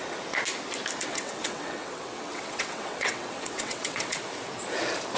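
Light, irregular clicks and ticks of small metal tools being handled, with a quick run of them about four seconds in.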